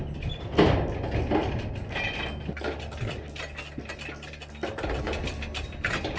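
Steel Arrowquip Q-Catch squeeze chute and head gate being worked as a calf is caught in it: irregular metal clanks, rattles and ratchet-like clicking from the gate and squeeze mechanism, with the sharpest clank about half a second in.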